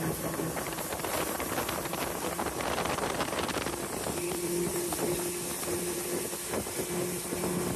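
Motorboat running underway: a steady engine hum under the rush of wind and water, with wind buffeting the microphone.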